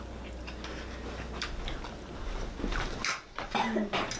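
Metal forks clinking and scraping against plates and a foil tray while eating. The clicks come sparsely at first, then several sharper, louder ones in quick succession over the last second and a half.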